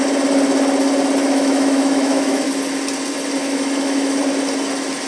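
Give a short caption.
Small benchtop metal lathe running.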